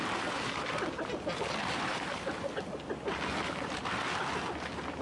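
Three bursts of rustling noise, at the start, about one and a half seconds in and near the end, over faint clucking from chickens.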